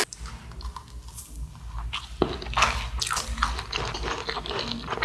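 Close-miked biting and chewing of a convenience-store macaron: a sharp bite about two and a half seconds in, then steady chewing with many short, crisp crackles.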